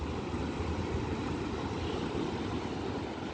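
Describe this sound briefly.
Ocean surf breaking and washing up a sandy beach, a steady rush of waves with gentle swells in loudness.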